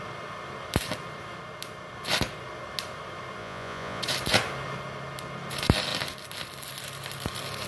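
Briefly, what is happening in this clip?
Stick (SMAW) welding with a 2.6 mm electrode on a small 450-watt IGBT inverter welder: several sharp snaps as the rod is struck to start the arc.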